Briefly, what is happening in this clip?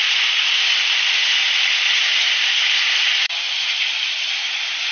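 Multicrop thresher shelling maize, a loud, steady hissing rush of machinery and streaming grain with no bass.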